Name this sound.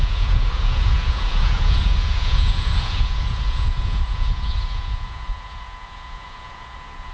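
rocket engine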